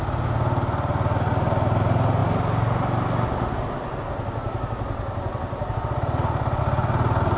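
Yamaha R15 V4's single-cylinder engine running at low speed while the bike is ridden down a narrow lane. The engine level dips slightly about halfway through, then slowly rises again toward the end.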